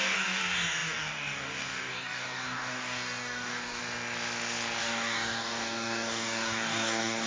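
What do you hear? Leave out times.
Quicksilver MX ultralight's two-stroke engine and pusher propeller running.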